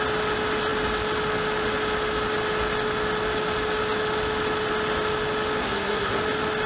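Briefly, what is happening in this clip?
Model aircraft's motor and propeller running at a steady throttle, a constant whine over air rush, heard through the onboard camera's microphone.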